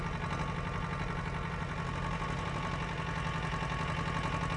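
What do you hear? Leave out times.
An engine running steadily at constant speed, a drone that holds the same pitch and level throughout.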